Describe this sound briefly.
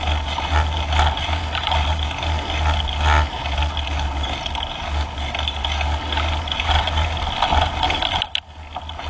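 Wind rushing over a scooter-mounted action camera's microphone as the scooter rolls along, with a steady low rumble and scattered knocks and rattles from the ride.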